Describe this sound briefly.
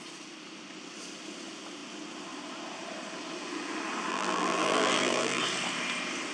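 Passing motor vehicles.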